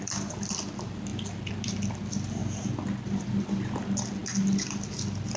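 Small dog chewing and crunching treats, with irregular small crunches and clicks of its bites. A steady low hum runs beneath.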